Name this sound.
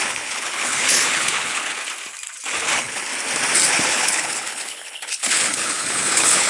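soil sieving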